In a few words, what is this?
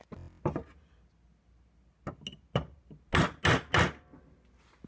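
hammer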